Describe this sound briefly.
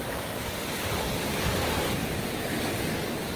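Ocean surf breaking and washing up on a sandy beach, a steady rush of waves, with wind buffeting the microphone.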